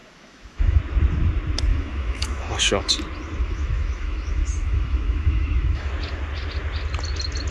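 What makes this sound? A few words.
wind noise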